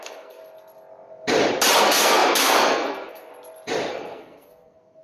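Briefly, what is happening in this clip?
Smith & Wesson CS45 .45 ACP compact pistol firing on an indoor range, in quick strings of several shots with single shots between them. Each shot is loud and rings out in the range's echo. The shots are a function test of an 8-round magazine loaded 8+1.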